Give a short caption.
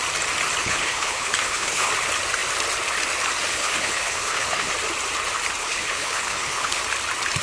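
Steady splashing and churning of a dense shoal of monosex GIFT tilapia feeding at the pond surface, many fish thrashing at once.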